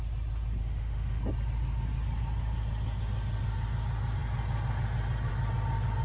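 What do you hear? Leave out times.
1976 GMC K10's 350 cubic-inch small-block V8 idling steadily.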